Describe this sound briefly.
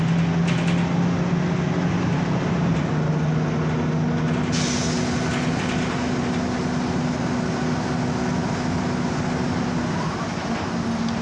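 Inside a MAN Lion's Classic city bus underway: its MAN E2876 CNG engine and ZF Ecomat 6HP504C six-speed automatic transmission running steadily.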